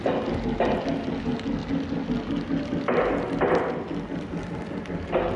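Model train passenger cars rolling along the track with a steady rumble, their wheels clicking over rail joints in pairs about every two and a half seconds.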